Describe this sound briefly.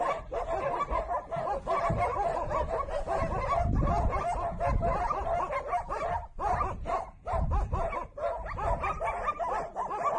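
Several dogs barking hard and continuously, with yelps and whimpers mixed in, as they bay a wild cat they have cornered. A few low thumps sound under the barking.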